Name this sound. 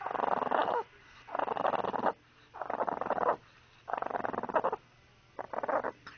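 dog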